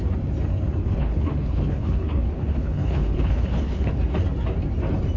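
SANY SY215C hydraulic excavator's diesel engine running steadily at working revs, heard from inside the cab as a deep, even drone while the boom and bucket move, with faint light rattles over it.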